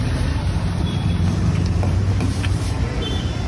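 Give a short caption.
Steady low rumble of street traffic.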